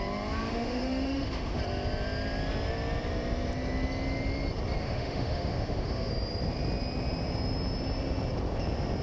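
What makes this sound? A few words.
race car engine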